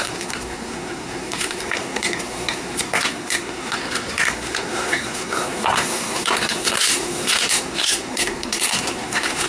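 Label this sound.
impact driver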